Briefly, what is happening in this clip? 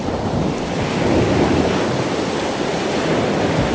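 Ocean surf.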